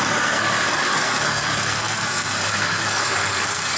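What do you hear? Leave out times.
Massey Ferguson 255 tractor's three-cylinder diesel engine running steadily over a constant hiss.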